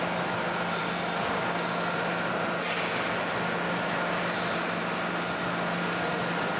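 Large commercial spiral dough mixer running with a steady motor hum, with a short sharp noise about two and a half seconds in.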